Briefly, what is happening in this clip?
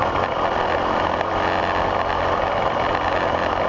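Dirt bike engine running steadily on the move along a trail, its revs wavering a little, heard close up from the bike carrying the camera.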